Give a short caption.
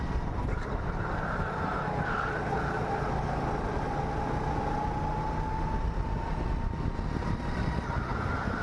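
Go-kart engine running, heard from the driver's seat on a cool-down lap. Its whine rises and falls slowly with the throttle through the corners.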